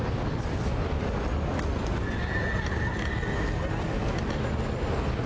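Wind buffeting the microphone in a loud, steady rumble, over street noise. A thin, high, steady tone sounds for about a second a little after two seconds in.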